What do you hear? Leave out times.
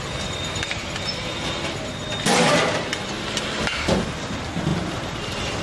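Roadside street noise with passing traffic, and scattered clinks and knocks as biryani is scooped from a large metal pot onto plates.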